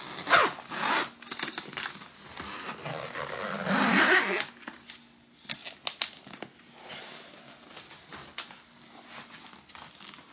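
Rustling and scraping handling noises with scattered sharp clicks, swelling about half a second in and again around three and a half to four and a half seconds in.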